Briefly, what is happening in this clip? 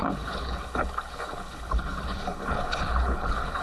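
Water rushing and churning along the hull of a racing canoe under way, with sharp splashes of paddle strokes now and then.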